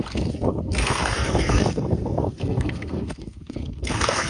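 Wind buffeting the phone's microphone: a rough low rumble that rises and falls in gusts, easing for a moment past the middle.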